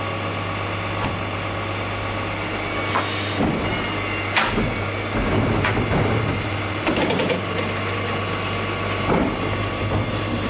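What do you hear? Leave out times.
Garbage truck engine running steadily while trash tumbles into the hopper, with scattered knocks and rattles.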